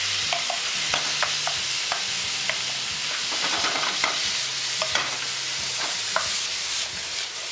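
Minced beef and vegetables sizzling in a very hot wok on full heat, while a wooden spatula stirs and tosses them, knocking and scraping against the pan in frequent short, irregular clicks.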